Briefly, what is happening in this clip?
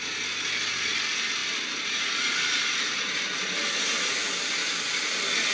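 A can opener running steadily as it cuts around a can lid.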